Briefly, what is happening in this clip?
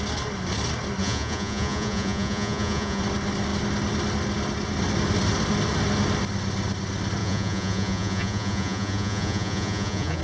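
Studebaker M29C Weasel's six-cylinder petrol engine running as the tracked vehicle drives across grass.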